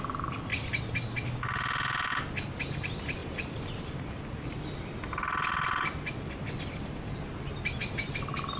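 Forest ambience: a frog calling in short trills of rapid pulses, twice, about four seconds apart, with faint high bird chirps in between.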